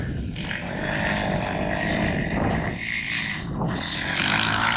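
Dirt bike engines running as several motocross bikes ride the track, growing louder about four seconds in.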